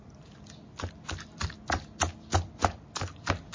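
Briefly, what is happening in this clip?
Stone pestle working wet chilli and shallot paste in a stone mortar.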